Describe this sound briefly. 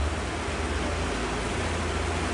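Steady hiss of heavy rain and tyres on a wet road, with the low rumble of truck and car engines climbing the hairpin bend underneath.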